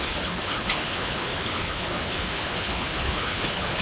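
Steady rain falling, an even hiss, with a couple of faint light clicks in the first second.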